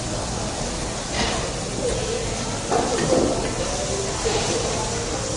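Oysters and sliced onion sizzling with a steady hiss on a steel teppanyaki griddle, with a few short scrapes of metal spatulas as the food is scooped and turned.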